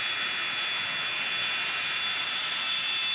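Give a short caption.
Idling whine of a McDonnell Douglas MD-82's rear-mounted Pratt & Whitney JT8D turbofans as the jet taxis and turns to line up on the runway.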